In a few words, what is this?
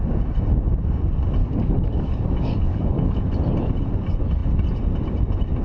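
bicycle riding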